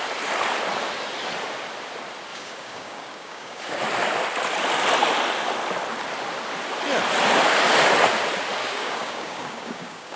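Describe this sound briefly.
Small sea waves washing onto the shore, swelling and fading several times.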